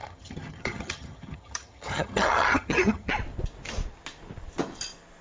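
A man coughing in a short fit of several coughs, the loudest about two seconds in.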